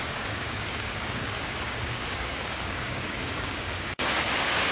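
Hard rain falling on the woodland canopy and leaf litter: a steady, even hiss that cuts out for an instant about four seconds in and comes back louder.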